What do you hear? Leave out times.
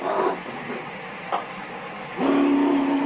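Newborn baby crying.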